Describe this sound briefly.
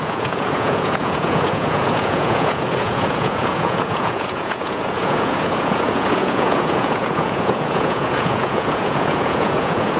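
Thin plates of fresh lake ice breaking and stacking against the shore.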